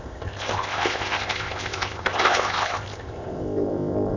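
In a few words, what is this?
fish splash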